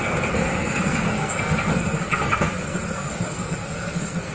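Freight train of hopper wagons rolling away on the rails, its rumble fading steadily, with a few light clicks about one and a half to two and a half seconds in.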